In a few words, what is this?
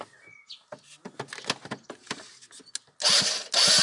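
starter motor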